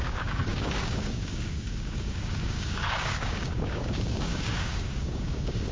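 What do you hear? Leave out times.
Wind buffeting the microphone while skiing downhill, a constant low rumble.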